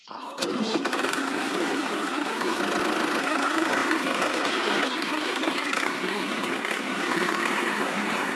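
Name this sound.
tractor engine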